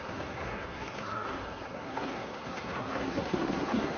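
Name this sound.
splashing water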